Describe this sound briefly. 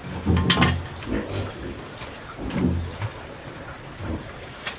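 Insects chirping in a steady, even pulsing rhythm.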